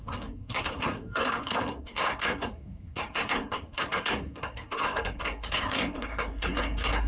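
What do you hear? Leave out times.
Ratchet spanner clicking in runs of quick clicks, with short pauses, as the intake manifold nuts on a VW air-cooled engine are tightened down.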